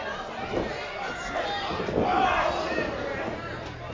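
Small live crowd shouting and calling out, with several separate voices rising and falling.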